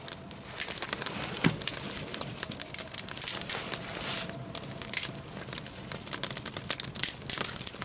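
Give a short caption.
Small campfire of twigs and thin sticks crackling steadily, with dense, irregular snaps and pops.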